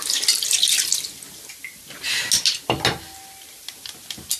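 Tap water splashing into a ceramic sink as a wet makeup sponge is rubbed against a bar of soap. About three seconds in comes a knock with a short ringing clink, followed by a few light taps near the end.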